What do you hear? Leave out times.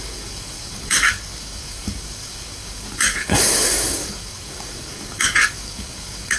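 Knife slicing a banana, the blade tapping down on the cutting surface at each cut.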